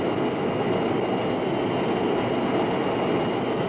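Steady jet aircraft noise as heard inside the cockpit: an even rushing hum with a faint, steady high whine.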